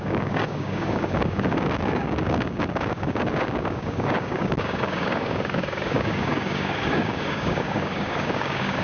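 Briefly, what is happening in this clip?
CH-53K King Stallion heavy-lift helicopter hovering low overhead.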